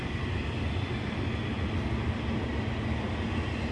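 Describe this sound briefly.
Double-stack intermodal well cars of a freight train rolling past: a steady, loud rolling noise of steel wheels on rail. A heavier low rumble.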